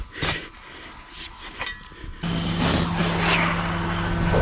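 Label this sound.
vacuum truck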